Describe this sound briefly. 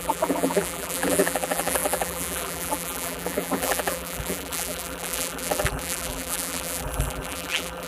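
Chickens clucking faintly now and then: short, soft clucks scattered through.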